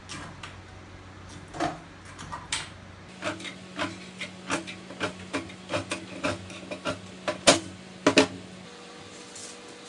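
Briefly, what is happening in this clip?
Long-handled tin snips cutting thin stainless steel sheet.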